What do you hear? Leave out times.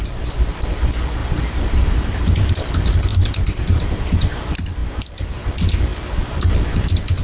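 Computer keyboard being typed on: quick runs of key clicks broken by short pauses.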